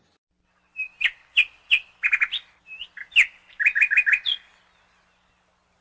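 A bird singing: a string of sharp chirps starting about a second in, ending in a quick run of about five notes.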